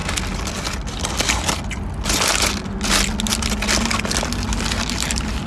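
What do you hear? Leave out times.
Close-up chewing and crunching of a bitten lumpia burger, with small wet mouth noises.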